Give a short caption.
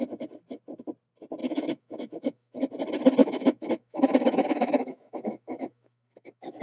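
Japanese pull saw cutting by hand across a red oak tenon, a run of back-and-forth strokes.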